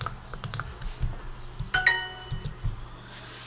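Computer mouse clicks, several in quick pairs, as word tiles are picked and the answer is checked in the Duolingo app. About one and a half seconds in, a short bright chime rings: the app's correct-answer sound.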